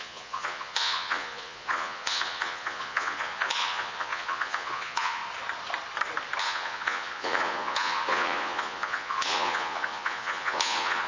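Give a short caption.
Table tennis ball being fed by a robot and returned with forehand topspin: a quick, regular series of sharp clicks as the ball bounces on the table and is struck by the XIOM Janus DF 1.5 rubber on a Hallmark Aurora blade.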